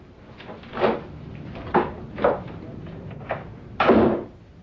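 A few short knocks and bumps, then a louder, longer bang about four seconds in: a door being opened and shut as someone goes out.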